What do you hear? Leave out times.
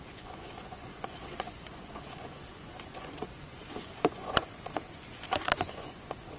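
Irregular light clicks and taps from two hermit crabs fighting: shells, claws and legs knocking together and scraping on gravel.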